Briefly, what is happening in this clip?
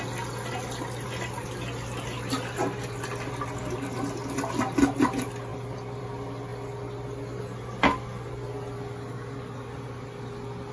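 A 1970s-or-80s Briggs 102 toilet flushing.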